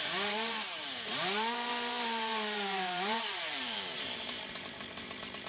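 Chainsaw revved up briefly and let drop, then revved again and held at high speed for about two seconds before winding down.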